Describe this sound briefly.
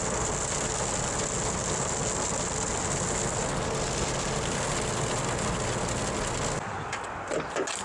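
Steady rush of tyre and rain noise from inside a car driving on a wet road in rain.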